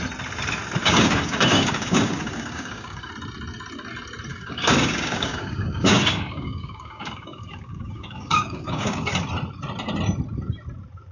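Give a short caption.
Sonalika tractor's diesel engine running steadily while its hydraulic tipping trolley dumps a load of soil.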